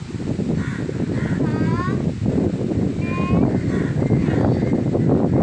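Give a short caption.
A young boy reading aloud from a book, sounding out the text, with birds chirping in the background.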